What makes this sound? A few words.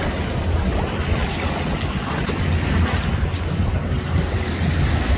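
waves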